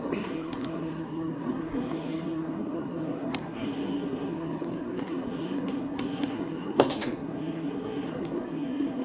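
A steady low electrical hum, with faint rubbing and rustling against the microphone and one sharp click about six and a half seconds in.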